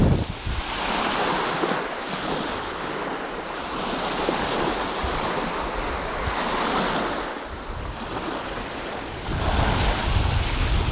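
Small waves washing in and out on a sandy beach, swelling and fading every couple of seconds. Wind rumbles on the microphone at the start and again for the last couple of seconds.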